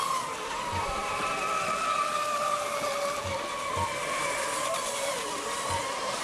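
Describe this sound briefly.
Several racing radio-controlled monohull model boats running at speed, their motors making overlapping high whines that drift slowly up and down in pitch, over the hiss of spray off the hulls.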